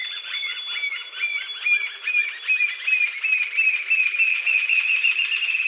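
Green-tailed jacamar singing: a long series of high upslurred notes, rising a little in pitch and speeding up into a fast run of notes near the end. A thin steady high whine runs under the first part.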